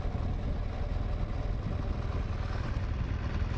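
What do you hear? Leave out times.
BMW R1200 GSA boxer-twin motorcycle engine running under way, its pitch rising and falling with throttle and gear changes, over steady wind and road noise.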